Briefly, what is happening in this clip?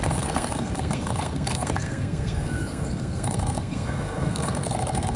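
Outdoor field ambience: a steady low rumble with irregular light clicks and rustles throughout, and a few faint short high chirps.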